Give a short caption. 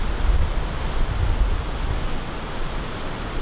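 Loud, steady rushing noise with an uneven low rumble underneath.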